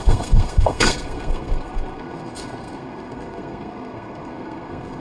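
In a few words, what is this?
thumps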